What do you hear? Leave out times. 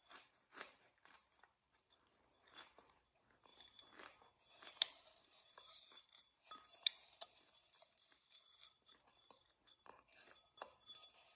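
Close-up mouth sounds of chewing and crunching shaved ice syrup dessert, with lip smacking and many short clicks.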